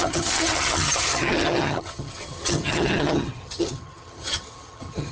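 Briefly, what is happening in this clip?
Handling noise at a pickup's tailgate: objects rummaged, scraped and knocked, in several loud stretches of clattering and rustling with sharp knocks.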